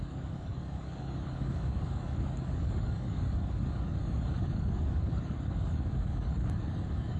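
Steady, loud rumble of wind on the microphone mixed with the running and road noise of a moving vehicle.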